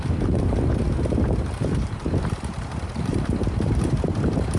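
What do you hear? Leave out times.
City street ambience with wind buffeting the microphone.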